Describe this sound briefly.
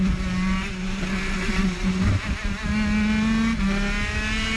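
TM KZ10B 125cc two-stroke shifter kart engine at racing speed.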